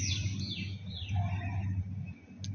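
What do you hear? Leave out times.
Small birds chirping high and fast.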